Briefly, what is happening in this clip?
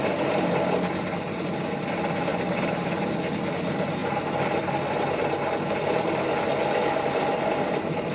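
Bench drill press running steadily, its small twist bit boring eye holes into a spalted-birch wooden hedgehog.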